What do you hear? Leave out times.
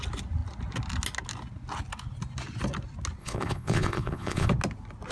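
Scattered clicks, taps and scrapes of hands handling the plastic door trim, armrest pocket and wiring of a car door, coming at irregular intervals.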